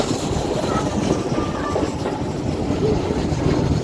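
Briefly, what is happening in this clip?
A heritage railway train running, heard from on board as a dense rumbling rattle.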